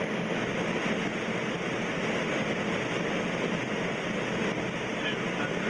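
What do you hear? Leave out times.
Steady rush of airflow and engine noise on the flight deck of a Boeing 767 on final approach, holding an even level with no distinct events.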